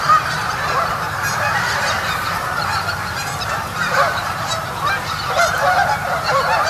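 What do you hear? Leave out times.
A large flock of Canada geese and white-fronted geese calling all at once, a dense, continuous chorus of overlapping honks, with a low steady rumble underneath.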